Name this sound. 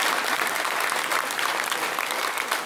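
audience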